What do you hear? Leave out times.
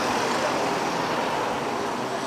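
Road traffic noise: a steady rush of passing cars on the road beside the pavement, with faint voices in the background.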